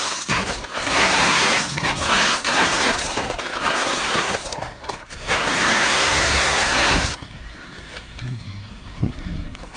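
Coarse 16–32 mm gravel tipped from a wheelbarrow, the stones pouring and rattling onto the path in spells, with a quieter pause about seven and a half seconds in.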